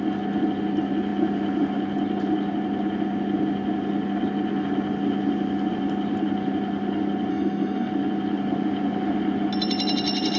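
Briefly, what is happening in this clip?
Lathe motor driving a cup grinding wheel on a homemade tool and cutter grinder attachment.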